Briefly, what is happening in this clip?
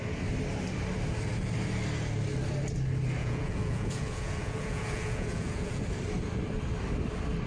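Road traffic running past, cars and buses, as a steady low rumble with a constant hum through it.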